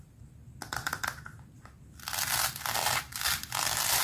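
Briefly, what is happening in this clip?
Velcro joins on plastic toy cutting fruit and vegetables being pulled apart.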